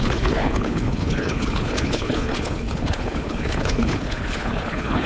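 Mountain bike riding down a dirt singletrack: steady low rumble of tyres and wind on the microphone, with a rapid scatter of rattling clicks from the bike over rough ground. The noise eases off near the end.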